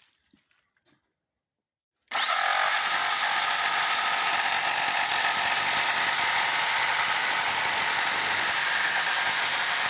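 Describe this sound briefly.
CAT DX57 electric jigsaw sawing through a wooden board.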